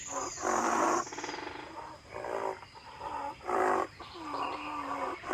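Rhinoceros calls: a series of about five or six short, low grunting calls, each lasting under a second, with short gaps between them.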